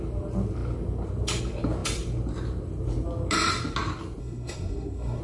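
Spoon and fork clinking and scraping against a plate while eating, about six short clinks with a louder, longer scrape about two-thirds of the way through, over a steady low hum.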